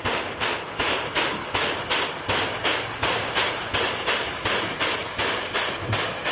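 JS class 2-8-2 steam locomotive working slowly, its exhaust chuffing in an even beat of about three chuffs a second.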